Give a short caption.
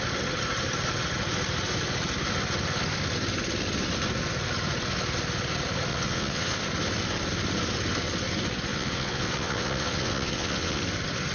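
Coleman mini bike's small single-cylinder four-stroke engine running steadily while riding, with a steady rushing noise over it.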